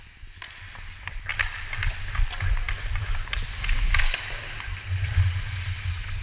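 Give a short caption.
Hockey skate blades carving and scraping on the ice, swelling and fading with each stride and stop, with a few sharp clacks of sticks and puck and a steady low rumble underneath.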